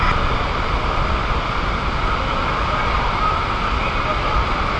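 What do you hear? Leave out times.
Steady rush of flowing water in a water-slide channel as a rider slides down it.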